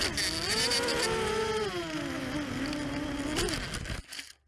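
Brushless motors and propellers of an ImmersionRC Vortex 250 racing quadcopter whining, the pitch rising and falling with the throttle, with a few sharp clicks, heard from the onboard camera. The motors cut off suddenly about four seconds in as the quad ends up in the grass after a crash.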